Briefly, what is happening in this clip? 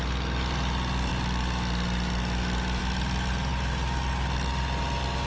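Sonalika DI-35 tractor's three-cylinder diesel engine running steadily under load as it pulls a trolley heaped with sand through loose sand.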